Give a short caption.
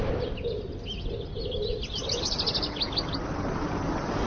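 Outdoor nature ambience.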